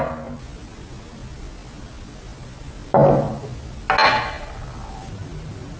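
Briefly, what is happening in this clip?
Painted metal vise parts set down on a hard tabletop.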